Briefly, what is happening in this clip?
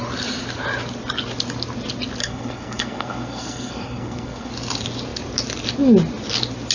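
Close-up chewing and crunching of Caesar salad, romaine lettuce and croutons, with scattered small crisp crunches throughout.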